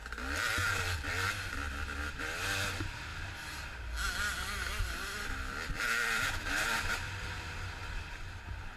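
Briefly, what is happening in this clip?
KTM dirt bike engine running on a wooded trail, rising and falling with the throttle.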